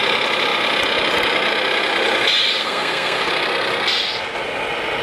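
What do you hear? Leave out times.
Radio-controlled model truck running: a steady mechanical drone.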